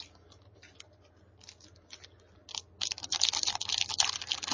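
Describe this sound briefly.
Crinkling of a foil trading-card pack wrapper and rustling of cards handled in gloved hands.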